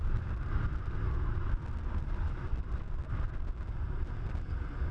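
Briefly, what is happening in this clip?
BMW R1200GS Adventure's boxer-twin engine running under way, heavily overlaid by wind rumble on the microphone.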